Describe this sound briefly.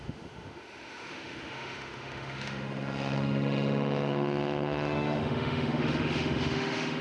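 Boeing Stearman biplane's radial engine and propeller running through an aerobatic display, the drone gliding up and down in pitch and loudness as the plane manoeuvres and passes.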